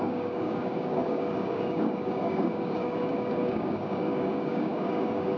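Stadler GTW 2/6 railcar running at speed, heard from the cab: a steady wheel-and-track running noise with a constant hum through it.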